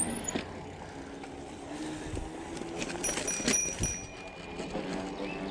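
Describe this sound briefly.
Mountain bike riding over a dirt trail: tyre and frame rattle with a low wind rumble on the handlebar camera's microphone. A few short, high brake squeals come in now and then, from brakes the rider says are giving him trouble.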